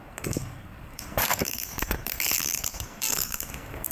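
Clicking and rustling handling noise, a dense run of small clicks starting about a second in and lasting a couple of seconds, as the spiral-bound notepad is moved about on the table.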